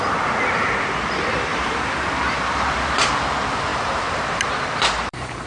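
Steady outdoor background noise, an even rushing sound, with a few short clicks about three and five seconds in. It cuts off abruptly about five seconds in to a slightly quieter background with a low hum.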